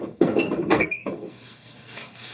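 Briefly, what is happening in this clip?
Dry-erase marker writing on a whiteboard.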